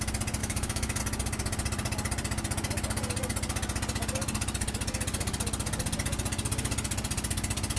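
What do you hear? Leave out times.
A small engine running steadily at an unchanging speed.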